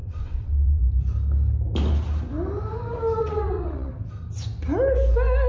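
Two long, drawn-out vocal calls over a steady low hum. The first rises and then falls over about two seconds. The second slides up about four and a half seconds in and holds.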